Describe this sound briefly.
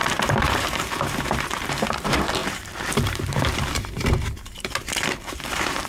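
Hands crushing and crumbling dry gym chalk blocks and reformed chalk pieces: an irregular run of crisp crunches and crackles, with loose chunks and powder grating under the fingers.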